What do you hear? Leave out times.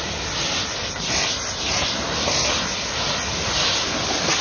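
Pressure washer jet spraying against a car's doors and lower body panels.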